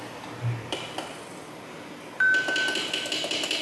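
Electric unicycle battery BMS sounding its alarm: a sudden rapid beeping starts a little over two seconds in, with a steady tone under it for about a second. The alarm is set off by a cell group being disconnected as the BMS tabs are desoldered.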